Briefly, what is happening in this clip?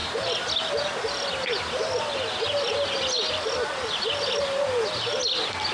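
Rook calling.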